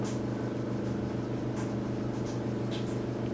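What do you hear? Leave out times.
Bipolar stepper motor driven by a Pololu Tic T500 controller, spinning at a steady speed and giving off an even hum of several low tones, set up to imitate the rotor drone of the Ingenuity Mars helicopter. Faint scattered ticks sit over the hum.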